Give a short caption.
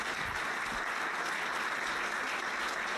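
Audience applauding, a steady even clapping.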